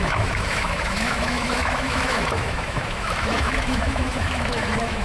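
River water flowing and babbling steadily, with scattered small splashes.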